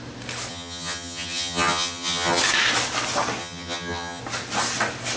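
Pages of a paperback book being turned and riffled, a run of short papery rustles that is busiest about two to three seconds in.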